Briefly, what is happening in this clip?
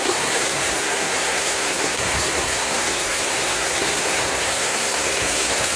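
Shallow river running fast over rocks and stones in a riffle: a steady, even rush of water.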